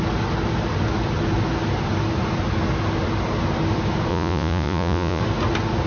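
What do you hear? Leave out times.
Steady whooshing fan noise with a constant low hum underneath, unchanging throughout.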